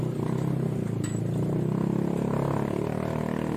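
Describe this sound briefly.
Motorcycle engine running steadily under way at low revs.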